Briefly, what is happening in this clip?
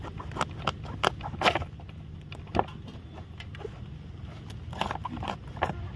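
A series of sharp, irregular clicks and taps, some of them close together, over a steady low hum.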